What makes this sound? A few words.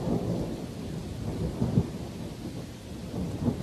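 thunder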